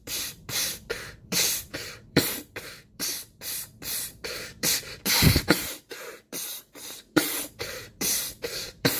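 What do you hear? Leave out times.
A person making percussive mouth sounds, beatbox-style, through a hand cupped over the mouth.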